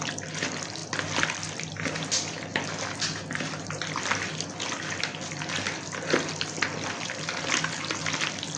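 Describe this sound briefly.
A hand squishing and kneading raw chicken pieces in a wet curd-and-spice marinade in a plastic bowl: irregular wet squelching and smacking.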